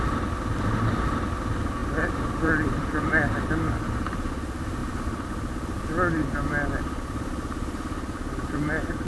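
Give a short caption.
Suzuki DR650's single-cylinder engine running steadily as the motorcycle rides a gravel track, heard from a camera mounted on the bike, with wind and road noise.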